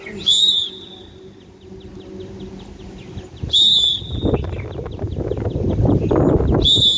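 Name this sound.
whistle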